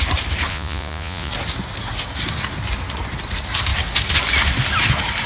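Dogs running and playing over dry leaf litter: paws crunching and rustling the leaves in a quick, irregular patter.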